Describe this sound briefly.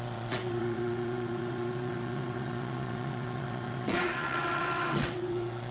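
Beam-type hydraulic die-cutting press running.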